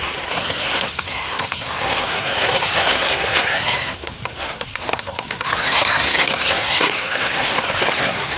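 Rock Master 4x4 toy RC rock crawler's electric motor and gearbox whirring as it climbs over loose broken bricks and stones, with many small clicks and scrapes of rubble under the tyres. The whirring swells and falls, dropping off briefly a little before halfway.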